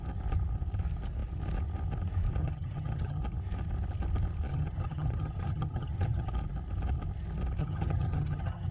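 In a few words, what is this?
wind noise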